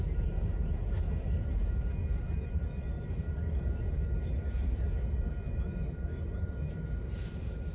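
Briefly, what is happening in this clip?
Distant CN diesel freight train running away from the listener.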